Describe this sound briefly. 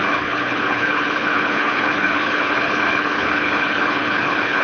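Winery machinery running with a steady, even drone and a few steady higher tones over it.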